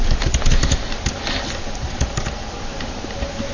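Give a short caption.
Computer keyboard being typed on: faint, irregular key clicks.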